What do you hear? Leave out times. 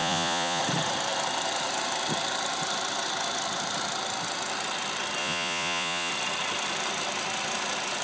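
A 2007 Volvo S60 2.5T's turbocharged 2.5-litre inline-five idling steadily, heard up close in the open engine bay.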